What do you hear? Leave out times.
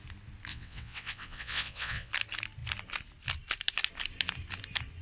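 A foil wet cat-food pouch crinkling and rustling as it is squeezed out by hand onto a plate, with many small irregular crackles.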